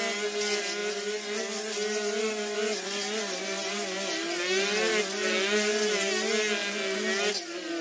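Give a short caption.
Two engine-driven brush cutters (string trimmers) running at cutting speed, their engine pitch wavering up and down as they cut through grass.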